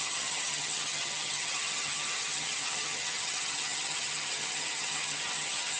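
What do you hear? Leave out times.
Vertical band sawmill running, its blade cutting lengthwise through a mahogany log with a steady hissing whir.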